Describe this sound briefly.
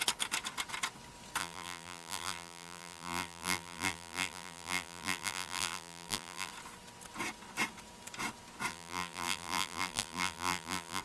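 Hacksaw blade and small hand file scraping along the square threads of a steel C-clamp screw, clearing torch scale, burrs and excess silver solder.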